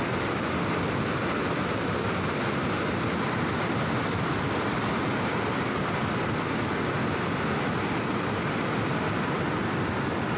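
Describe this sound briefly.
Steady rushing of a river in heavy flood pouring past a barrage, the fast, muddy water churning in high, breaking waves.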